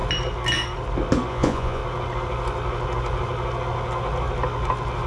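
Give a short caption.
A spatula scrapes and clatters against a steel mixing bowl.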